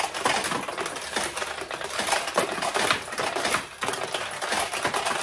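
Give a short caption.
Vintage Power Flash Thunderbird pachinko machine being played: a dense, continuous clatter of steel balls clicking off the pins and rattling down through the playfield as they are fired one after another with the shooting lever.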